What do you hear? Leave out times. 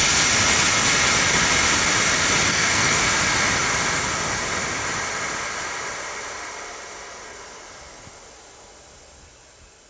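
High-pressure air hissing out of the bleed screw on a Mantus scuba compressor's fill valve as the fill hose is vented. The hiss starts abruptly.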